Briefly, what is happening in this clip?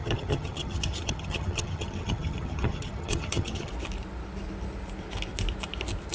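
Fillet knife sawing through a rock bass's scales and skin behind the gill plate: an uneven run of small crackling clicks and scratches.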